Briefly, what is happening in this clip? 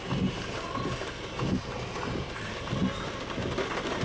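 Severe-thunderstorm wind rushing and buffeting the camera's microphone, a loud steady roar broken by irregular low thumps.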